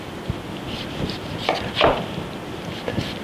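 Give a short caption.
Chef's knife cutting a tomato on a wooden cutting board: a few sharp taps of the blade against the board.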